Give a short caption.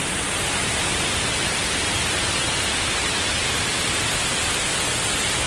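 Loud, steady rush of a waterfall and rocky creek rapids.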